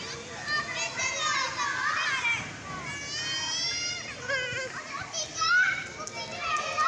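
Children's high voices shouting and calling out at play, a string of short, sliding cries, the loudest about five and a half seconds in.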